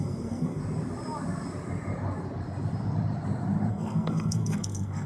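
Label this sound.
model airplane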